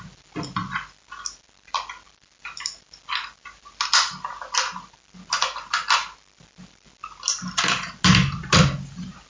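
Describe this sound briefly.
Plastic Lego bricks being handled and pressed together, with irregular small clicks and rattles as a Lego City helicopter's rotor assembly is snapped into place.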